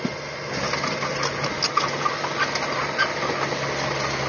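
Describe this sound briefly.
Komatsu bulldozer's diesel engine running steadily while working, with scattered clanks.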